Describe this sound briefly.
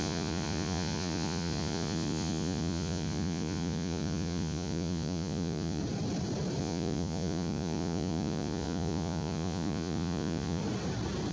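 Steady roar of ocean surf breaking on the beach, an even rushing noise with no distinct events.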